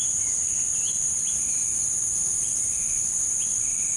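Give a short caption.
Steady high-pitched drone of crickets and cicadas, with scattered faint bird chirps.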